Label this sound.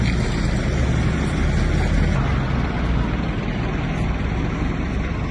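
traffic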